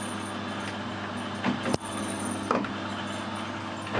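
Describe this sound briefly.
Metal lathe running, spinning a mild steel plate on a faceplate while a large Morse taper twist drill fed from the tailstock cuts through the plate's hole.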